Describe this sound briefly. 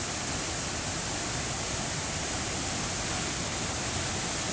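A river in flood rushing through rapids.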